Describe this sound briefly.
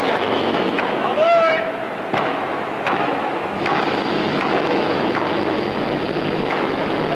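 Busy railway station din: a steady mix of clatter and knocks with indistinct crowd voices.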